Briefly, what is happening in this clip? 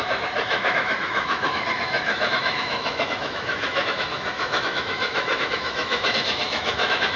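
LNER A3 Pacific Flying Scotsman, a three-cylinder steam locomotive, approaching with its train, its exhaust beats and running noise growing louder as it nears.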